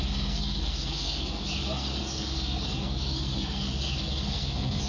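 Scattered faint bird chirps over a steady low hum.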